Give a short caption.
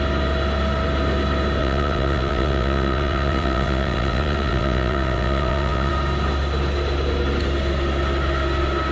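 John Deere 2025R compact tractor's three-cylinder diesel running steadily under load, powering its front-mounted 54-inch two-stage snow thrower through light snow. A steady high whine rides over the engine's low hum.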